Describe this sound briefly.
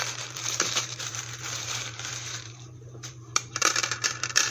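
Clear plastic bag crinkling and rustling as it is handled.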